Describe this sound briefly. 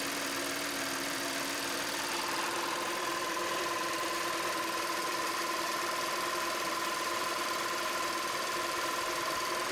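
Audi 3.2 FSI V6 engine (AUK) idling steadily just after start-up, with 295,000 km on its original timing chains.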